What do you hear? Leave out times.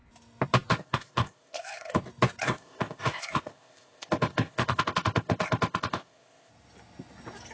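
Claw hammer striking a painted wooden wall rail, splitting the wood, in several quick runs of sharp blows with short pauses between.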